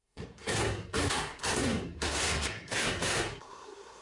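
Hand work on a wooden drawer box: a run of five loud, rough strokes about two thirds of a second apart, then a softer steady sound near the end.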